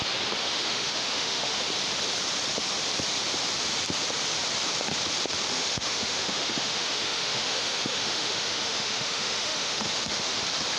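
Muddy floodwater rushing steadily after heavy rain, a continuous even wash of water noise with a few faint ticks.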